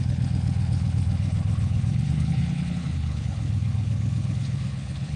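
AK Cobra replica's engine running at low revs through its side exhausts as the car creeps forward, with a fast, lumpy pulse. The revs rise briefly about one and a half seconds in.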